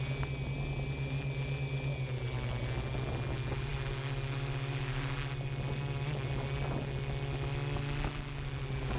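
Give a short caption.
Drone's electric motors and propellers running steadily, heard through the camera it carries.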